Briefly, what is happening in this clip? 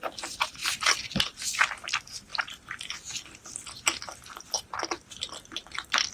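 Close-miked chewing of braised pork leg and leafy greens: a dense run of irregular mouth clicks and smacks with some crunching.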